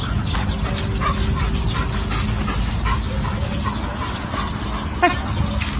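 A dog barks once, short and sharp, a little past four and a half seconds in, with faint short high sounds scattered before it over a steady low rumble.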